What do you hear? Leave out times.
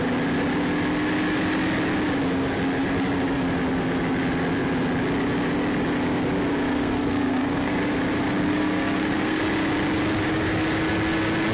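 Snowmobile engine running loud under way on a trail, its pitch rising and falling with the throttle.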